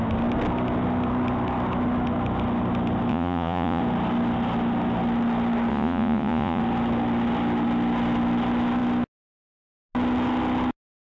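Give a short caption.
Speedboat engine running steadily at speed while towing, a held drone that shifts pitch slightly a few times, over the hiss of wind and rushing water.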